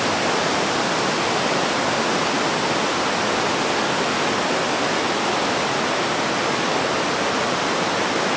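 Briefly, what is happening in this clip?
Fast mountain river rushing over boulders and rapids: a steady, even rush of water.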